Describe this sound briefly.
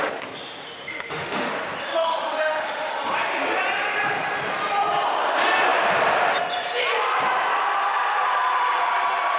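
Futsal match sounds: players' and spectators' voices throughout, with the ball being kicked and bouncing on the hall floor in sharp knocks.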